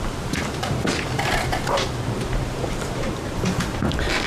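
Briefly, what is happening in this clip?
Scattered light knocks, clicks and rustles of a guitarist sitting down on a stool and settling an acoustic guitar at the microphone.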